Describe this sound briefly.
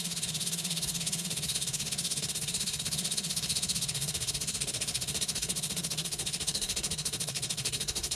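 Hydraulic press pump running steadily while the ram slowly presses down on a roll of bubble wrap: an even, rapid pulsing drone with a bright hiss over it.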